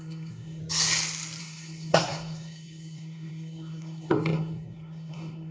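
Hot tempering oil with mustard seeds and asafoetida poured from a small iron pan onto chopped raw mango sizzles loudly about a second in, the hiss fading over a second. Then the metal pan clinks twice with a ringing sound, about two seconds apart.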